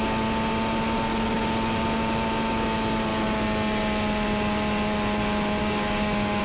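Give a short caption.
Formula Russell/Mazda open-wheel race car engine, heard on board at full throttle. It pulls up through the gears.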